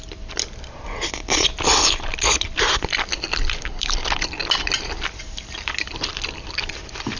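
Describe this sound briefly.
Close-miked wet chewing and slurping of cheesy spaghetti bolognese, with many small sticky mouth clicks.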